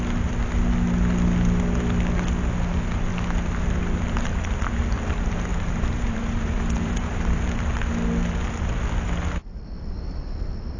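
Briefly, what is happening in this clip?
Steady hiss of rain falling through the forest with scattered drips, over a low steady drone.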